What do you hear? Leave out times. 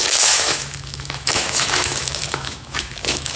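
Slime being squished and stretched by hand, giving runs of sharp crackles and pops.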